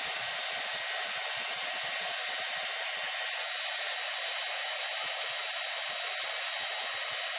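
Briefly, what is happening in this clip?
Handheld electric hair dryer running steadily: a constant rush of blown air with a thin, steady whine in it.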